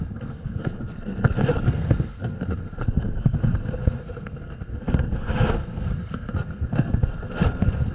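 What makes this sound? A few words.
paddle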